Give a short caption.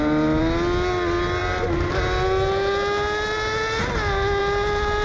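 Tuned 2018 Yamaha R6 inline-four engine at high revs under way, heard from on the bike with wind rush on the microphone.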